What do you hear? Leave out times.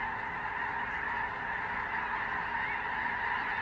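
A huge flock of snow geese calling all at once, a steady din of countless overlapping honks with no breaks.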